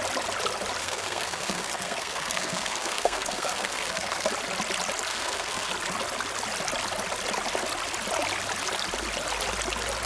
Sound effects > Natural elements and explosions
Recorded on Sony PCM A10.